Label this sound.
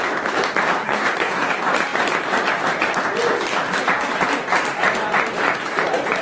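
applause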